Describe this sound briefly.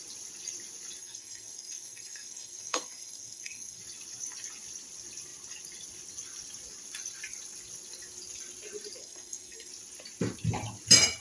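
Oil sizzling with a steady fine hiss and light crackling as batter fries in a kadai.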